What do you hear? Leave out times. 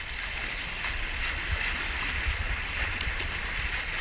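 Sea water rushing and splashing along the bow of a sailing catamaran under way, a steady hiss with low rumbling underneath.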